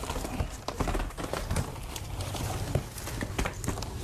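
Rustling and crackling of a woven plastic sack and cardboard being pulled about and gathered up, with many small crinkles and clicks.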